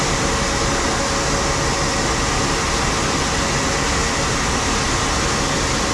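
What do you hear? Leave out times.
Grain pit auger running loud and steady as it moves shelled corn unloaded from a hopper-bottom trailer, a constant mechanical noise with faint steady tones running through it.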